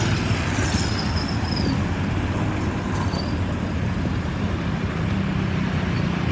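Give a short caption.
Road traffic.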